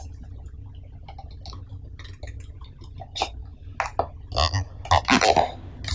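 Hands handling a cardboard product box: faint scattered taps and clicks of fingers on the card, then louder rustling and scraping of the box being shifted in the hands over the last couple of seconds.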